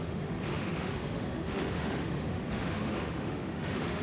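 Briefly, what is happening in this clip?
Covered hopper cars of a CSX freight train rolling past close by.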